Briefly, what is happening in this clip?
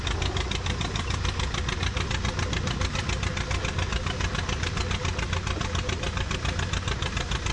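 Antique John Deere tractor's two-cylinder engine working hard under load as it pulls a weight-transfer sled, its exhaust a rapid, even beat.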